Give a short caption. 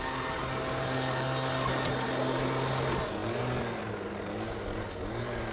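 An engine running with a steady hum.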